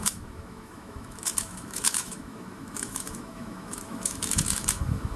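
A Valk3 Power M magnetic 3x3 speedcube turned slowly through an algorithm: irregular plastic clicks and clacks as each layer turn snaps into place, sometimes two or three in quick succession.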